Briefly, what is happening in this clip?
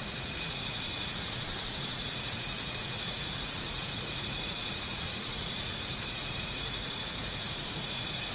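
Insects chirping.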